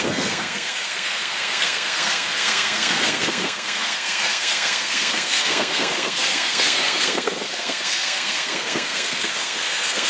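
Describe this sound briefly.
Loaded coal hopper cars of a freight train rolling past, their steel wheels clattering over the rail joints with a constant rumble and a dense run of clicks and knocks.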